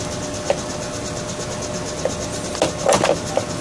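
Light clicks and scrapes of multimeter test probes being touched and rubbed against the metal frame and terminals of an electric fan motor's stator, a cluster of them about three seconds in, during a check of the winding for a short to ground. Steady background hiss and hum throughout.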